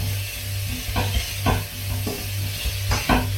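Onion and peppers being stir-fried in a wok: a utensil scraping and knocking against the pan at irregular moments, a few times a second, over a steady sizzling hiss.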